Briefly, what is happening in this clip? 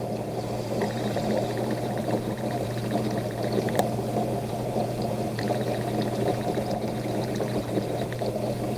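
Water pouring and splashing steadily from a fish-tank filter or pump outflow over a constant low electric hum.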